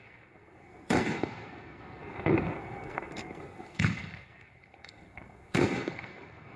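Boomin' Bulldog 'Variety Baby' 500-gram, 3-inch firework firing aerial shells: six sharp booms about a second and a half apart, each trailing off quickly.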